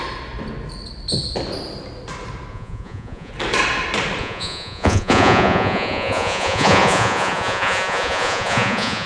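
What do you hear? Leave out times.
Real tennis rally: a hard ball struck by racquets and bouncing off the court's floor and walls, each hit ringing in the hall.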